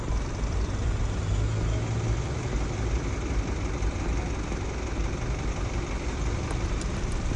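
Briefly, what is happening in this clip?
Truck engine running steadily, a continuous low rumble.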